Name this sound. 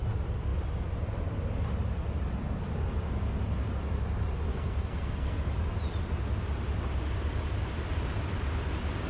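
outdoor ambience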